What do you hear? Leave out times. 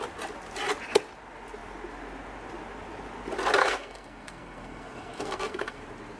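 A crumpled sheet-metal road sign being hauled out of a canal on a magnet rope.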